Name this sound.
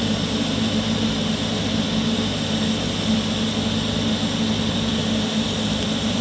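welding arc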